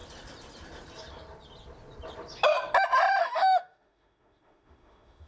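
Aseel rooster crowing once: a short, loud crow of about a second, starting near the middle, after a stretch of low background noise.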